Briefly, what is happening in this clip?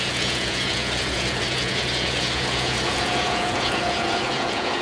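A fishing boat's engine running steadily with a low hum, under a steady hiss of water streaming off a net being hauled aboard.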